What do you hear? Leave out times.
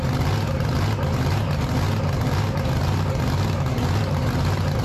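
Drag boat's exposed racing V8 engine running on the trailer.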